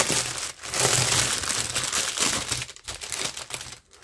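Plastic film crinkling as a wrapped bundle of small bags of diamond-painting stones is handled. It is dense for about three seconds, then thins out to a few scattered crackles near the end.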